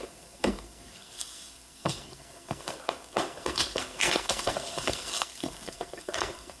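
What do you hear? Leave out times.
Wrapped trading-card packs crinkling in bursts as they are pulled out of their cardboard hobby boxes and stacked, with a few sharp knocks as boxes and packs are set down on the table.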